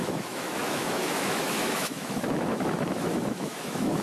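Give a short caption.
Cyclone-strength wind blowing in surging gusts with heavy rain, the wind buffeting the microphone.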